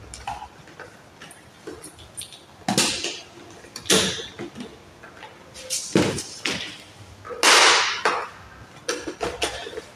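White plastic cable trunking cover being pressed onto its base by gloved hands: a scattered series of sharp plastic clicks and snaps, the loudest a couple of seconds before the end.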